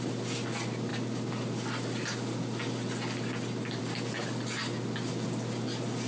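Small dogs play-wrestling on carpet: irregular light scuffs, scratches and clicks from their paws and claws, over a steady low hum.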